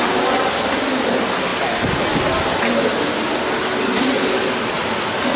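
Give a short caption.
Water pouring steadily from spouts into an indoor pool, a continuous splashing rush, with people's voices chattering in the background.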